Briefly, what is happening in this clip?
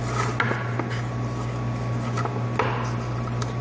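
Kitchen work at a counter: a wooden rolling pin knocks and rolls over dough sheets, with scattered light taps and two ringing clinks of dishware, over a steady low hum.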